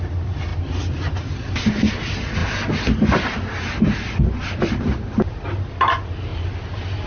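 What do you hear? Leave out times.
A hand wiping a bathroom sink and countertop with a white wipe.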